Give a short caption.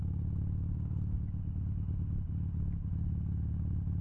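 Harley-Davidson Sportster 1200 Roadster's air-cooled V-twin running steadily under way, heard through a microphone inside the rider's full-face helmet.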